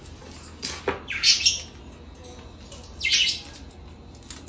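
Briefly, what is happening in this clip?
Indian ringneck parakeet giving short, high-pitched squawks and chirps, singly and in quick clusters.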